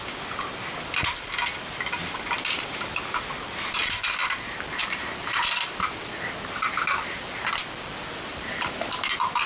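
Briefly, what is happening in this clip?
Small hard-plastic toy cars being handled by babies.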